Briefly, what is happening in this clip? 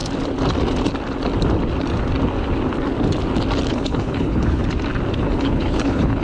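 Wind buffeting a handlebar-mounted camera's microphone while a mountain bike rolls over a gravel track, the tyres crunching and the bike rattling with many small clicks.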